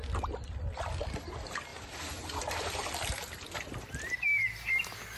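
Lake water sloshing and trickling as a carp is let go from a wet sling, with scattered knocks of handling. From about three and a half seconds in, a bird sings a run of short whistled chirps that rise and fall.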